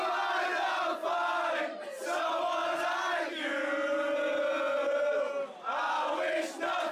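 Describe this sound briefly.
A group of men loudly singing a chant together in unison, line after line, with brief pauses between the lines.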